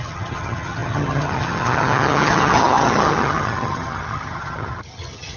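A motor vehicle passing by: engine and tyre noise swells to a peak about halfway through, then fades, and cuts off abruptly about four and a half seconds in.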